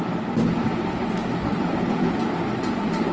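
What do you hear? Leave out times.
Plastic bottle being flipped and landing on a cloth-covered table.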